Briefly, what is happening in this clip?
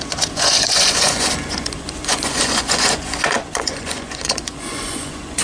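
Irregular light clicks and knocks as metal miniatures on plastic slotted bases are picked up, moved and set down on a cutting mat, with short rustles of handling in between.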